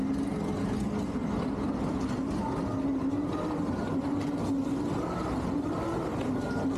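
A loud, steady engine running, its pitch wavering slightly up and down.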